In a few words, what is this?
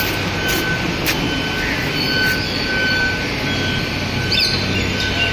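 birds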